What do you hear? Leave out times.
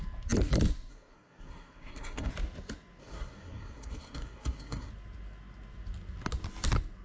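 Irregular clicks and knocks of a hand handling a landed FPV drone and its GoPro, picked up close by the camera's own microphone.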